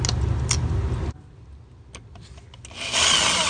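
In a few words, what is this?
drill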